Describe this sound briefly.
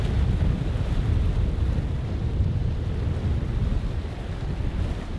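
Strong wind buffeting the microphone with a steady low rumble, over a rough sea and breaking waves.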